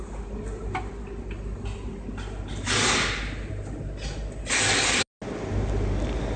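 Hands working a special tool fitted over a VW Touran's DSG dual-clutch pack: light metal clicks over a steady low hum, with two loud, brief rushing noises about two and a half and four and a half seconds in.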